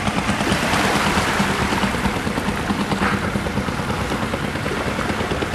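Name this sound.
engine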